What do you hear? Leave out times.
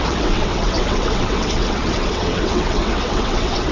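Steady trickle of water running in aquarium tanks' filtration, over a low steady hum.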